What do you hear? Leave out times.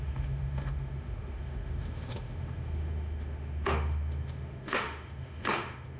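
Kitchen knife chopping on a plastic cutting board while slicing red chilies.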